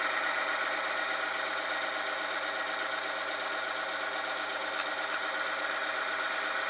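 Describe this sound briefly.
Oil film strength test machine running under load: its electric motor spins a steel ring against a test sample in motor oil, a steady mechanical grinding and whine.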